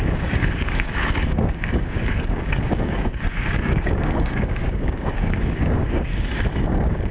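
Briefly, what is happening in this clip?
Wind buffeting the microphone of a chest-mounted GoPro Hero3 on a moving bicycle: a loud, steady low rumble with small irregular knocks from the ride.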